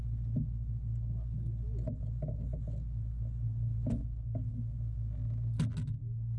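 Steady low motor hum, with a few sharp knocks and clicks of gear being handled on the boat.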